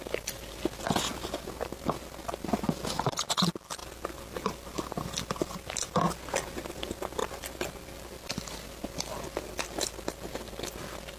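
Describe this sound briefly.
Close-miked eating of a soft cream dessert: wet mouth clicks and smacks from chewing, with a metal spoon scraping and knocking in a thin plastic cup.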